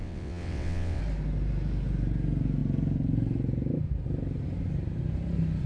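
Low, muffled engine rumble of slow-moving traffic heard from inside a car, with a tour bus and motorcycles moving close alongside. The rumble swells in the middle and dips briefly about three and a half seconds in.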